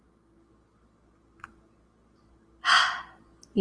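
A person's audible breath out, a short sigh about three seconds in, after a near-silent pause. A faint click comes shortly before the sigh.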